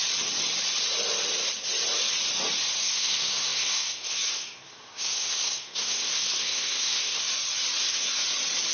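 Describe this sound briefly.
Compressed-air gravity-feed paint spray gun hissing steadily as it atomizes paint onto a car body, with several short breaks where the trigger is let off between passes.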